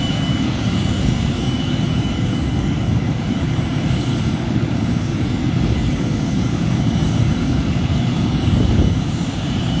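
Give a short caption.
Bell 206 JetRanger helicopter running on the pad before takeoff, its turbine engine giving a steady high whine over the low rumble of the slowly turning rotors.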